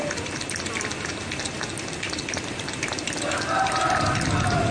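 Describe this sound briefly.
Cat lapping water from a plastic bowl.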